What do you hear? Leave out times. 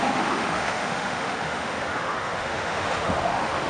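American cars and vans driving slowly past one after another: steady traffic noise of engines and tyres.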